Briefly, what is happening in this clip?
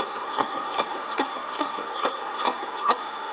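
Power hammer running and striking a red-hot steel billet forged from a large ball bearing, flattening it between flat dies.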